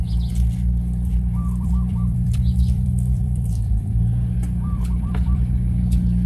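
A steady low rumble runs throughout. Over it, a bird call of three or four quick notes repeats every few seconds, with scattered small clicks from handling and eating leafy food.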